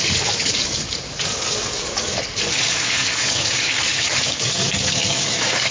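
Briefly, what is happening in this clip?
Water jetting from a garden hose.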